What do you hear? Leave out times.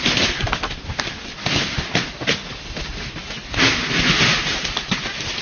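Dry cinnamon bark and leaves rustling and crackling in uneven bursts.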